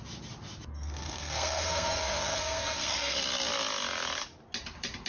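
A handheld power tool runs steadily for about three and a half seconds and winds down, then a ratchet clicks rapidly several times while clutch pressure-plate bolts are run down on the flywheel.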